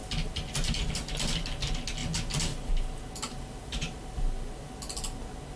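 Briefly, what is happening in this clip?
Typing on a computer keyboard.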